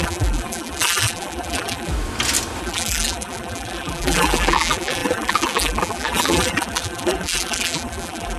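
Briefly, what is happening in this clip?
Aluminum foil lining a baking pan crinkling and rustling as raw chicken pieces are handled and laid on it, in irregular short crackles and clicks.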